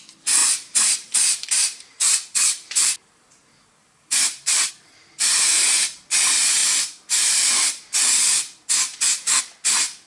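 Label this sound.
spray can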